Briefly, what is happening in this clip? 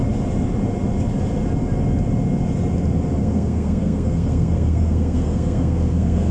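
Scania Omnicity diesel city bus heard from inside the passenger cabin.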